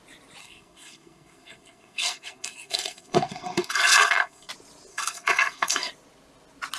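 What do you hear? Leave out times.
Sheets of card and paper being handled and laid together: scattered rustles and light clicks.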